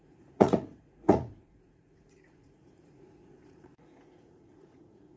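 Two sharp knocks of kitchen utensils, about two-thirds of a second apart, then only a faint steady hum.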